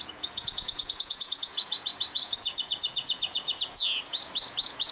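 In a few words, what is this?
songbird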